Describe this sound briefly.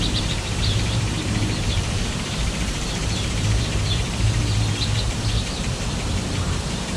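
Small birds chirping over and over, with a few short whistled notes mixed in, over a steady hiss.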